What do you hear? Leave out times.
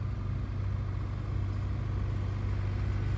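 Fiat 540 DT and Hürlimann 361 tractors' diesel engines running as they drive past one after the other, with a steady engine note throughout.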